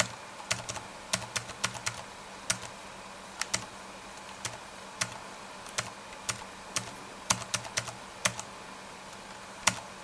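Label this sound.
computer keyboard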